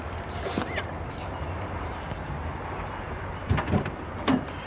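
A clipboard with a metal clip being handled in a car: three short clicks and knocks, the loudest near the end, over a low steady hum.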